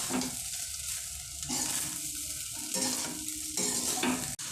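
Vegetable fried rice sizzling in a kadai while a steel spatula stirs and tosses it, scraping the pan about once a second over a steady frying hiss.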